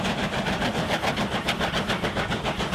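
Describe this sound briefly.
Several USATC S160 2-8-0 steam locomotives coupled together, working hard as they pull a train past, with a fast, dense stream of chimney exhaust beats.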